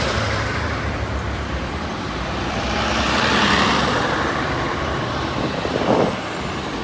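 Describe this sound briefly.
Transit buses and a delivery truck passing close by, their diesel engines running and swelling as each pulls away.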